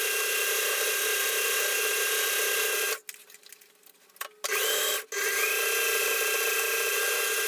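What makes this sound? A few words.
sewing machine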